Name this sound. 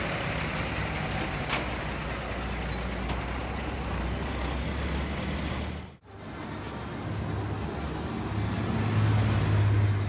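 vehicle engine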